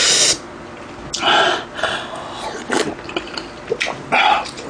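Close-miked eating of instant ramen: a few short slurps of noodles with small wet mouth clicks between them.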